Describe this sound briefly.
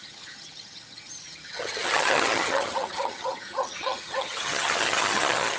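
Water splashing and rushing against the river bank, swelling and easing.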